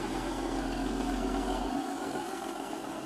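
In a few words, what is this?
mini truck engine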